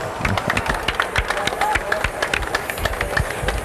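Light applause from a small group: separate, uneven hand claps come quickly one after another.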